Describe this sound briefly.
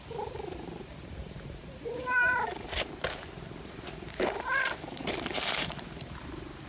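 Tabby-and-white cat meowing.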